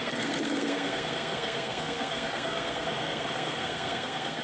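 Centre lathe running, a steady mechanical hum with faint steady whines from its drive. In the first second there is a short run of fast, even clicking.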